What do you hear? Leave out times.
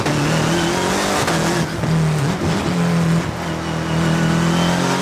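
Twin-turbo BMW Motorsport P63 V8 of the Bergsteiger E36 M3 hill-climb car pulling hard, heard from the car's roof. Its pitch climbs under acceleration and drops back several times as the car shifts or lifts for corners.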